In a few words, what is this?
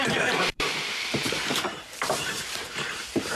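horse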